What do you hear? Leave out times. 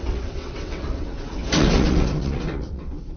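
Sliding car door of a 1980s Končar traction lift opened by its door operator.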